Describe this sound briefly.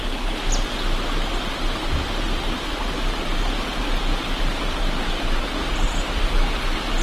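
Steady rush of running water.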